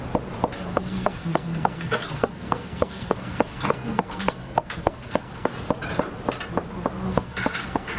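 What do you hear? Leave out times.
Large kitchen knife chopping folded, floured dough into hand-cut kalguksu noodles on a wooden board.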